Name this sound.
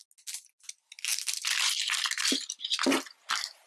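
plastic packaging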